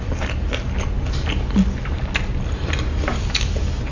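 Close-miked chewing of a fried birria queso taco: soft, irregular wet mouth clicks and smacks.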